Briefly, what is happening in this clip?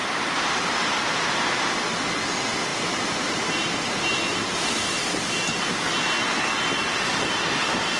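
An LIRR M-7 electric multiple-unit train standing at the platform with its doors open, its onboard equipment running with a steady loud roar and a repeated high beeping for long stretches.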